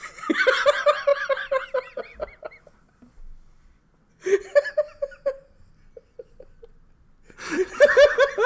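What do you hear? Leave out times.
People laughing in three bursts, with quieter gaps between.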